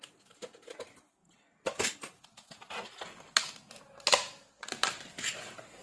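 Plastic clicks and snaps as the diffuser cover of an LED ceiling light is prised free of its housing clips, with the hard plastic cover knocking as it is lifted off and set down. The clicks come in irregular bursts, the loudest a little past halfway.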